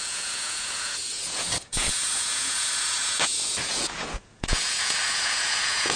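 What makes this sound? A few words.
TIG welder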